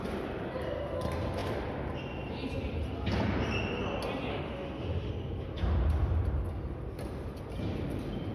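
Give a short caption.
Badminton rackets hitting shuttlecocks from several courts at once, sharp cracks at irregular intervals.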